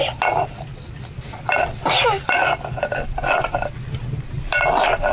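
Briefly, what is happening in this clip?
Steady high-pitched insect drone, like crickets or cicadas, with scattered short knocks and clicks and a few brief falling calls.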